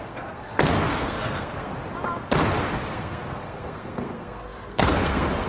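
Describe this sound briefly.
Cylinder firework shells bursting overhead.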